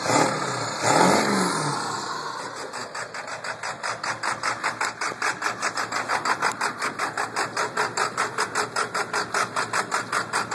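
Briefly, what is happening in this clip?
A 2001 Ford pickup's engine revved in quick blips through its side-exit exhaust, about five short revs.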